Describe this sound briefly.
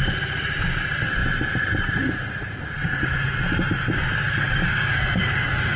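Yamaha Drag Star 1100's air-cooled V-twin idling steadily.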